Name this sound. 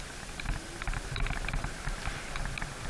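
bicycle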